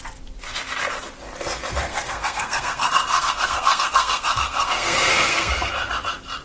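Manual toothbrush scrubbing teeth in quick back-and-forth strokes, starting about half a second in and stopping just before the end.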